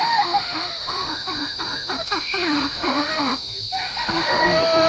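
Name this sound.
chicken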